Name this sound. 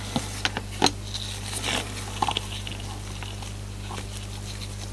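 small tools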